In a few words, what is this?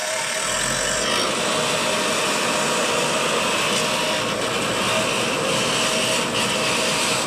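bench grinder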